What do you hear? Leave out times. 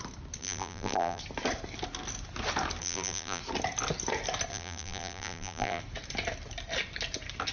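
Dog gnawing a raw bone: irregular clicks, scrapes and crunches of teeth on bone.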